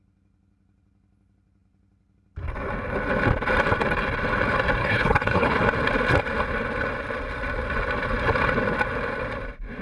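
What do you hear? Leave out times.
Can-Am Spyder's V-twin engine running under way, with wind noise on the microphone.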